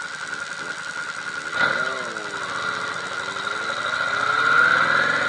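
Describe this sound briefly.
Yamaha V Star 650's V-twin engine idling at a stop.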